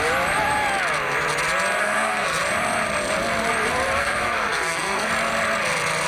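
Brushless motors and three-blade propellers of a 210 mm FPV racing quadcopter (DYS BE2204 2400kv motors) whining, several pitches rising and falling together as the throttle changes.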